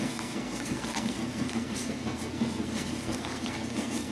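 Cardstock pages and tucked cards of a handmade journal rustling and sliding as they are handled, with a few faint soft clicks over a steady low hum.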